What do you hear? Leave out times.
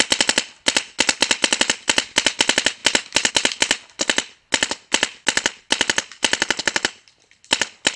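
Dye Assault Matrix (DAM) paintball marker firing on full auto.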